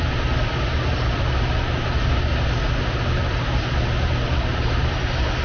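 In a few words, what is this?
machinery hum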